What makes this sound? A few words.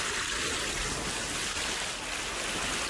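ocean waves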